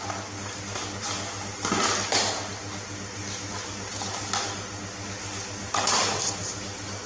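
A clear plastic cup knocked and swept across a tile floor by a baby monkey, clattering and scraping in three short bouts, about one and a half, four and a half and five and a half seconds in. A steady low hum runs underneath.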